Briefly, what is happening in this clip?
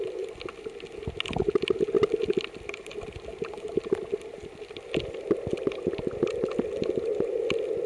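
Underwater ambience in shallow reef water, heard through a submerged camera.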